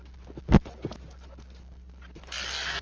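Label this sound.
squeegee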